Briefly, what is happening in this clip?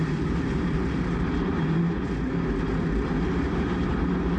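Race car engine heard from inside the cockpit under racing load.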